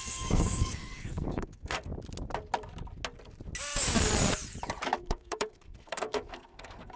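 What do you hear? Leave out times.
Angle grinder cutting a slot into a steel 7/8-inch socket clamped in a vise, in several bouts, its pitch wavering as the disc bites into the metal.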